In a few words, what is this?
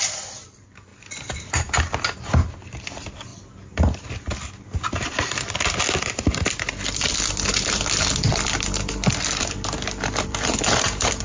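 foil wrapper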